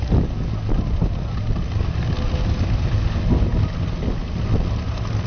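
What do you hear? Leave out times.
Two supercharged nitromethane Funny Car V8 engines idling loudly and unevenly at the drag strip starting line.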